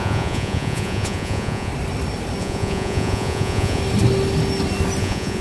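Steady low rumble of road traffic and wind on the microphone, with a steady hum joining about two and a half seconds in and a brief louder thump a little after four seconds.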